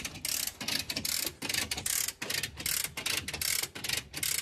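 Hand ratchet winch being cranked, its pawl clicking steadily about four times a second as it draws a chain taut to pull a tractor along the trailer deck.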